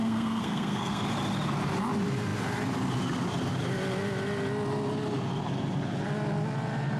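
A pack of GP midget speedway cars running together, several engine notes at once rising and falling as the drivers accelerate and ease off.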